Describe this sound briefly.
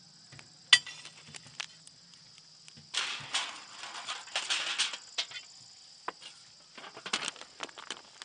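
Biryani being scooped with a steel ladle from a large metal pot into aluminium foil takeaway trays.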